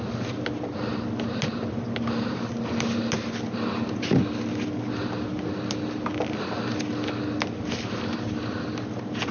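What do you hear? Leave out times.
Weeding cut craft vinyl by hand with a hook tool.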